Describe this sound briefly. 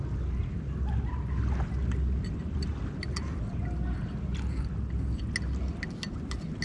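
Shallow seawater lapping and splashing among rocks against a concrete edge.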